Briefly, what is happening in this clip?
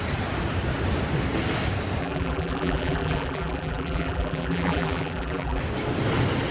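Double-stack intermodal freight train rolling past: a steady rumble and clatter of steel wheels on the rails.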